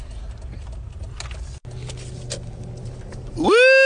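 Low, steady rumble of a car's cabin on the move, with a brief dropout about two seconds in. Near the end a voice lets out a loud, drawn-out "Woo!"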